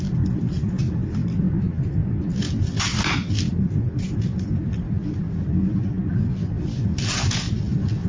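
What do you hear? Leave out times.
Scissors snipping flower stems, with leaves and stems rustling as they are handled.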